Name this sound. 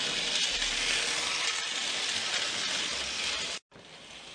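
hiss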